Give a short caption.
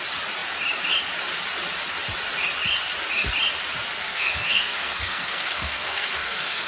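Steady rush of a small waterfall running over rock, with birds chirping in short, high calls again and again.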